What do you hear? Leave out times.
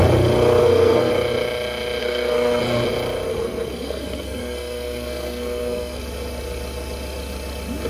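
CNC milling machine's end mill cutting a connecting rod from a metal blank.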